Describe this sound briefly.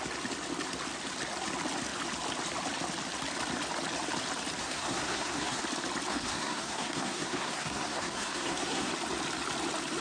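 South Fork Skokomish River flowing.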